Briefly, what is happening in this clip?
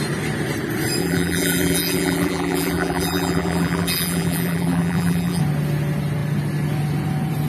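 Passenger train's last cars rolling over a level crossing.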